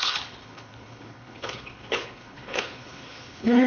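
A crunchy bite into a crispy fried potato taco (taco dorado), followed by a few fainter crunches while chewing. Near the end, a short hummed "mmm".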